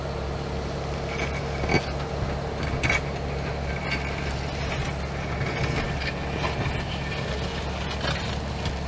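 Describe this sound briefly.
Engine of the machine drawing a mole plough, running steadily.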